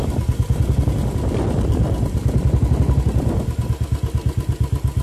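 Motorcycle engine running steadily as the bike is ridden along a dirt path, its low exhaust note beating evenly and quickly.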